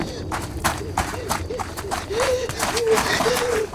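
A woman running fast, her footsteps quick and even at about four or five a second, with short gasping sobs between the steps.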